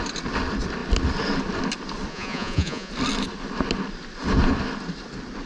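Wind and water noise around a small open boat, with a few sharp clicks and knocks from handling the fishing rod and reel during a fight with a fish.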